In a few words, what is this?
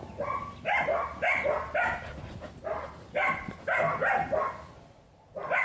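dog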